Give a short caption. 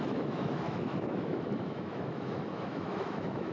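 Airbus A330-200F freighter's jet engines on landing approach.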